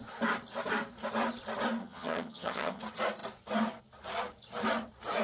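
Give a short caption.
Milk squirting in streams into a red plastic bucket as a cow is milked by hand, in a quick, steady rhythm of hissing squirts.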